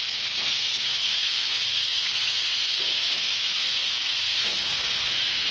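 A steady, even hiss, high and bright in tone, with a few faint ticks here and there.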